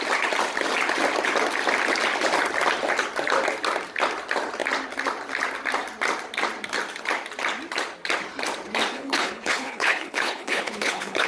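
Audience applauding. In the second half the clapping thins out into fewer, separate claps.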